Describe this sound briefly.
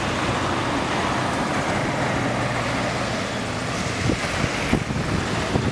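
Road traffic on a wet road.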